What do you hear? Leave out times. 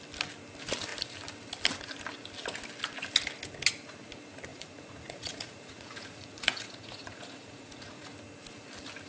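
A budgerigar bathing in a shallow tub of water among wet romaine lettuce leaves: irregular small splashes and pattering droplets with crinkling of the leaves. A faint steady hum runs underneath.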